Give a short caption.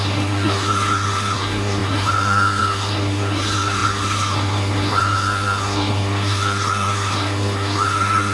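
Large flatbed printer running.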